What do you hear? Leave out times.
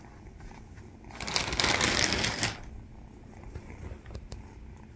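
Orange tabby kitten purring steadily, a low continuous rumble.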